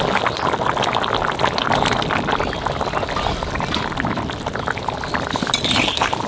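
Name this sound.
pot stirring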